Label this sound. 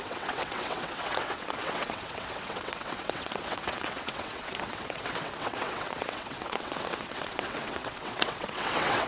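snowfall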